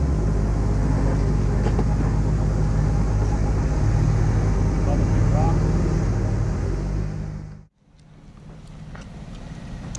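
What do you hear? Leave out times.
Jeep Wrangler engine running at low revs on a rock-crawling trail, with the knocks and crunches of tyres and underbody working over rock.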